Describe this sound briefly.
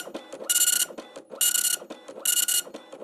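Desktop printer printing.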